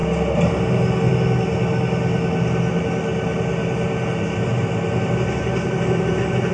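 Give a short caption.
Stepper motors of a G0704 benchtop mill converted to CNC driving the table and head along their axes during a warm-up routine, a steady whine of several tones.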